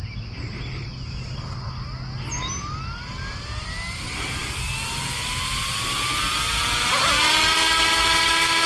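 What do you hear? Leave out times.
Electric motor and rotor of a YXZNRC F09 Black Hawk RC helicopter spooling up on the ground.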